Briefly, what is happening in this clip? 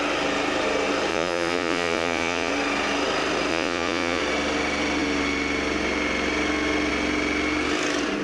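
Corded reciprocating saw (Sawzall) running steadily, its blade cutting through the subfloor along the wall.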